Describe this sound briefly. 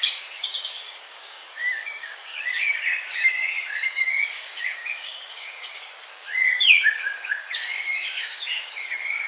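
Birds chirping and singing in several bursts of short, quick calls, over a faint steady outdoor hiss.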